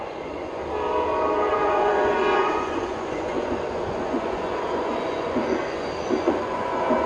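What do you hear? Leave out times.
Lionel O-gauge Acela model train running along the track, with a steady rolling rumble.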